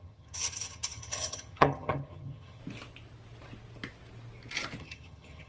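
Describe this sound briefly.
Irregular knocks and clinks of small hard objects being handled.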